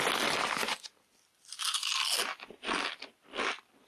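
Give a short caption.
Crunchy potato chips being eaten close up.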